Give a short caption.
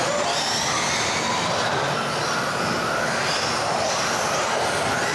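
Several electric off-road RC buggies racing together, their motors giving high whines that rise and fall over and over as they accelerate and brake, over a steady noisy bed.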